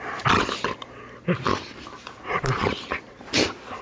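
A black poodle making short vocal sounds while being handled. There are about four separate bursts, the loudest about half a second in and another near the end.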